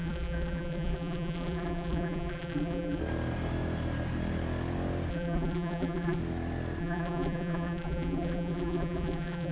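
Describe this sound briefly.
Can-Am ATV engine revving up and down repeatedly as the quad pushes through deep muddy water.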